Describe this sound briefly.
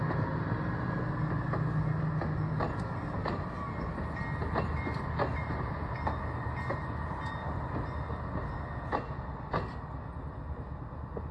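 Budd RDC diesel railcar train passing close by.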